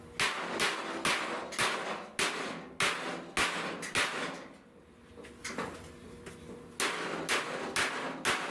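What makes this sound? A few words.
hammer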